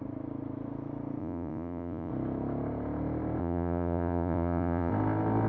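Lexmoto LXR125's single-cylinder 125cc engine pulling under load, its pitch and loudness rising steadily from about two seconds in as the motorcycle accelerates.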